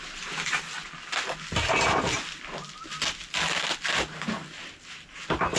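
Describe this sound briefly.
Fresh mustard greens (rayo saag) being broken apart by hand: leaves rustling continuously, with crisp snaps of stems several times.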